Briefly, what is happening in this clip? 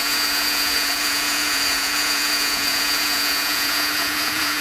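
Cordless drill with a 1/4 inch bit drilling out a stripped bolt hole in an aluminium T-5 transmission case, to size it for a Helicoil thread insert. After a couple of clicks.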